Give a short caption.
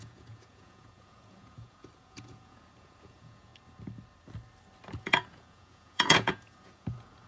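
Handling noise from small bench repair work: scattered light clicks and taps of fingers and metal tweezers on a remote's circuit board and wires.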